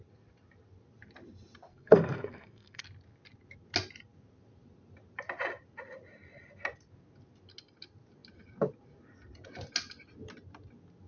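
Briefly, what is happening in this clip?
A plastic toy diesel locomotive being handled and taken apart on a hard desk: irregular clicks, knocks and rattles of plastic parts.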